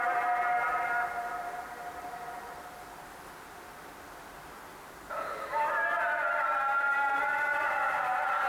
Dikkaldırım Mahallesi, Büklüm Cd., Osmangazi/Bursa, Turkey - morning prayer
waking up with a special morning prayer.
16 July, 04:48